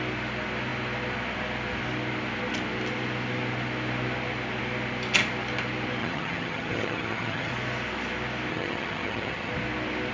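Steady low hum with a hiss, like a fan running in a small room. A single short click about five seconds in, with a fainter one just after.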